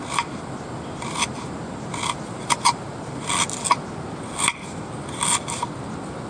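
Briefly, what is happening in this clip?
Small knife cutting ginger root on a wooden plate: irregular sharp taps and clicks as the blade slices through the root and knocks against the wood, a few of them much louder than the rest.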